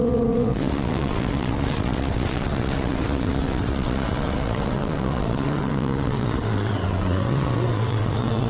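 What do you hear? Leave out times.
Motorcycle engine at racing speed on a circuit.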